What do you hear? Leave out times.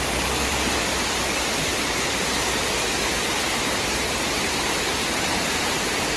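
Fast-flowing glacial meltwater river rushing steadily over its stony bed, with a low rumble that swells now and then.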